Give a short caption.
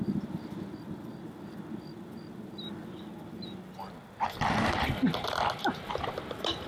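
A faint low hum.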